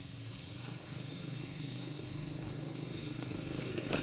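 Steady high-pitched chorus of insects trilling, with a faint click about four seconds in.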